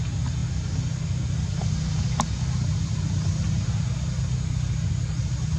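Steady low engine-like hum, with one sharp click about two seconds in.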